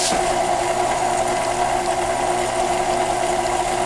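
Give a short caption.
A steady hum.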